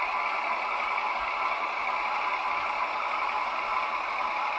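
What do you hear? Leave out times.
Diesel engine sound from the sound decoder of a Gauge 1 model DB V 160 diesel locomotive, played through the model's small loudspeaker as it runs along the track: a steady engine drone with light clatter and little bass.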